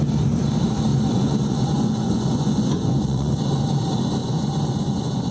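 Rocket engine roar: a loud, steady deep rumble that slowly gets quieter over the last couple of seconds.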